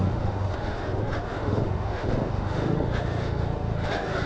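Suzuki GS 150SE single-cylinder motorcycle engine running steadily at low revs on a rough off-road track, with a few short knocks.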